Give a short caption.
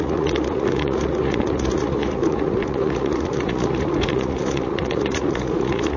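Steady drone of a slow-moving motor vehicle's engine, mixed with wind rushing over the microphone.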